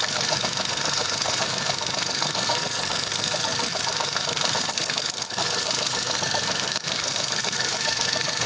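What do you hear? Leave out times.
Old Atlas metal lathe running steadily at a constant speed while a twist drill bores into a stainless steel rod held in its collet.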